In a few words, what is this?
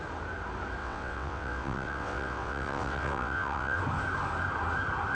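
siren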